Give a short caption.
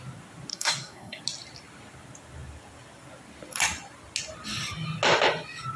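Plier-style pet nail clipper snipping a Persian cat's claws: a series of sharp clicks at irregular intervals.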